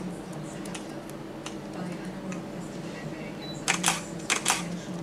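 Fingertips pressing and rubbing a square of paper onto a helmet shell, with faint light scratches over a low steady hum. About three and a half seconds in come four sharp clicks in two quick pairs.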